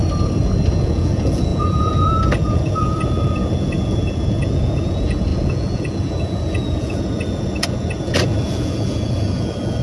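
Inside a moving car: steady low rumble of the engine and tyres while driving slowly. A faint high squeak comes about one and a half seconds in, and two sharp clicks sound near the end.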